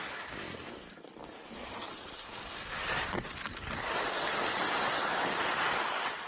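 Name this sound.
skis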